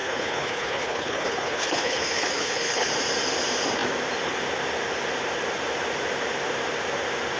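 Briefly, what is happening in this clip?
Steady drone of a train standing with its DE10 diesel-hydraulic locomotives idling.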